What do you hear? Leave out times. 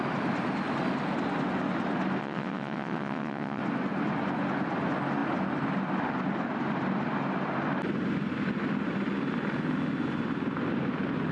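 Several AH-64 Apache helicopters hovering and taking off, with the steady beat of their rotors and the running of their twin turboshaft engines.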